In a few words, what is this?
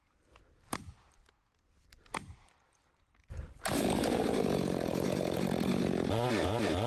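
chainsaw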